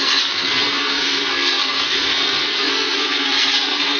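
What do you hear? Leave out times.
Union Pacific 844's chime steam whistle blowing a long, sustained chord of several notes.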